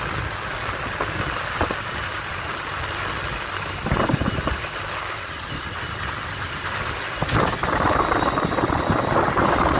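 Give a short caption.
Wind and road noise from a BMW touring motorcycle on the move.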